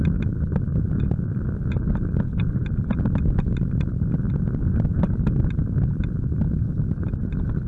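Steady low rumble of wind on the microphone of a bicycle-mounted camera and tyres rolling on a tarmac path, with frequent small irregular clicks and rattles.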